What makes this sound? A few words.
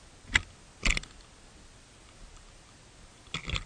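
fishing lure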